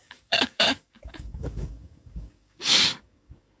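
Laughter in short breathy bursts close to a studio microphone, with a low rumble in the middle and one loud breathy burst about three seconds in.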